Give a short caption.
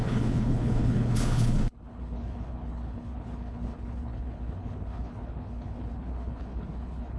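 Industrial dough mixers running.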